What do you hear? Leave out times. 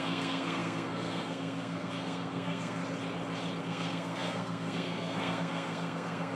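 A steady engine drone holding a few low pitches.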